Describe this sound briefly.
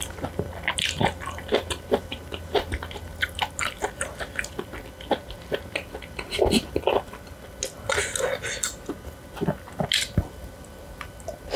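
A person eating close to the microphone.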